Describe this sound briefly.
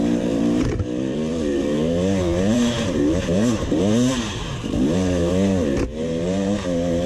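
Enduro motorcycle engine heard from on board.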